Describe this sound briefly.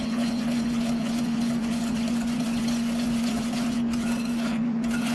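Wire balloon whisk beating softened butter in a glass bowl: quick light clicks of the wires against the glass, over a steady low hum.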